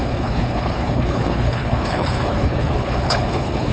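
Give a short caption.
Steady low background rumble.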